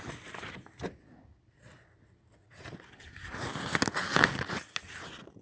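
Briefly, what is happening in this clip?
Sketchbook paper rustling and crinkling as the pages are handled and turned, in two spells.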